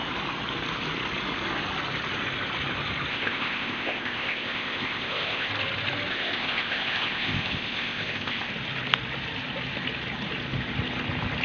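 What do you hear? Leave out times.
Water jets from a swimming pool's return inlets spraying and splashing into the pool, a steady rushing, pushed by the newly installed pool pump.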